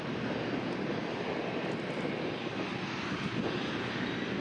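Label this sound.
jet engine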